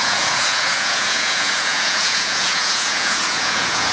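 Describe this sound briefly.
Peppercorn A1 steam locomotive 60163 Tornado venting a great cloud of steam.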